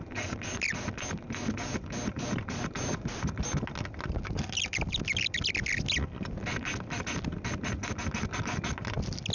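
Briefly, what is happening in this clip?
Hand tools working on metal parts.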